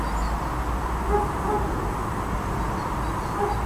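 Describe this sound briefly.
Steady outdoor background noise, mostly a low rumble, with faint high bird chirps in short runs.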